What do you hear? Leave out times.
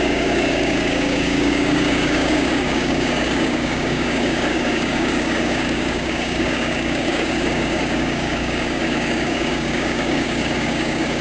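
Speedex garden tractor's engine running steadily under way at speed, its drive geared up with a smaller belt pulley.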